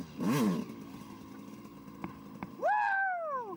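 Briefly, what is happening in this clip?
Single-cylinder two-stroke dirt bike engine (a 2002 Suzuki RM125 with an Eric Gorr 144 big-bore kit) revving up and down as the throttle is worked on a trail ride, its pitch rising and falling continually.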